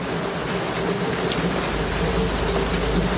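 Steady background hiss with a faint low buzzing hum: the room tone of an office during a pause in the dialogue.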